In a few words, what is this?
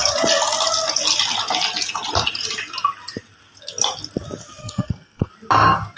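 pouring liquid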